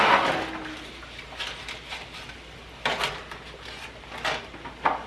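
A cardboard box of dry lasagna noodles being opened and the stiff noodles handled: a loud papery rustle about half a second in, then several sharp clacks as the noodles knock against each other and the steel pot.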